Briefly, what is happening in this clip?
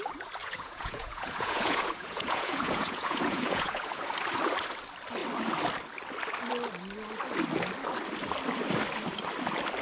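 Running stream water, rushing and swishing.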